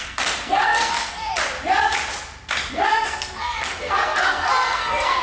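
A group of dancers clapping and stamping on a hard floor in a steady rhythm, with short shouted calls from voices between the strikes.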